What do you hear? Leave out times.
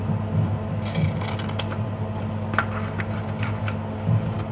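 Fresh banana leaf rustling and scraping as it is handled and cut into small squares, with scattered light clicks as pieces are laid on a plate. A steady low hum runs underneath.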